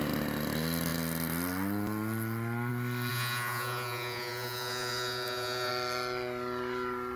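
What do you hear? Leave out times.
DLE-35 single-cylinder two-stroke gasoline engine on a radio-controlled model plane, running unevenly at low throttle.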